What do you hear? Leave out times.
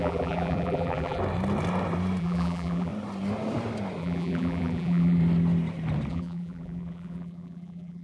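Mercedes Sprinter 315 CDI van's four-cylinder diesel engine revving up and down again and again as the van is drifted on snow.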